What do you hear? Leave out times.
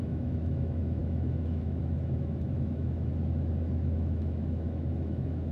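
Airbus A320 cabin noise in flight: a loud, steady low drone of the jet engines and airflow heard from a window seat beside the wing engine, with a faint steady hum above it.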